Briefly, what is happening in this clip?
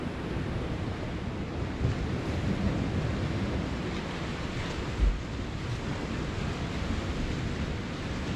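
Steady wind rumbling on the microphone over the wash of sea surf, with a few short knocks.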